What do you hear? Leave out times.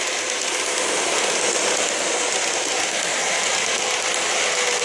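KATO N-scale 225 series 100 model electric train running on curved track: a small electric motor whines steadily over a fine, rapid ticking of the wheels on the rails. It grows gradually louder as the train comes closer.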